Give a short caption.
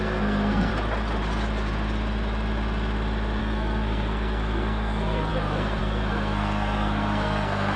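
Compact tractor engine running steadily as its front-end loader pushes and lifts soil, with a couple of sharp knocks along the way.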